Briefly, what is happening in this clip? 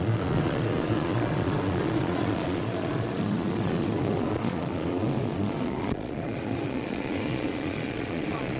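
Racing go-karts' small flathead engines running hard, several overlapping, their pitch rising and falling as the karts accelerate and lift through the turns.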